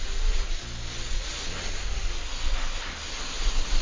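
Hose spray nozzle hissing as a hard jet of water sprays against a salmon's side, stripping its scales off.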